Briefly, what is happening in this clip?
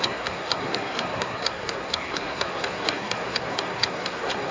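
Clockwork mechanism of a time-lapse panning timer ticking steadily and rapidly as it slowly turns the camera, over a steady background hiss.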